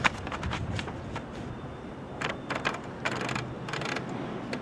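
A sheet of paper rustling as it is fed into a manual typewriter, the machine's carriage and platen clicking and ratcheting as the paper goes in. A sharp click just after the start, then several short rustling stretches in the second half.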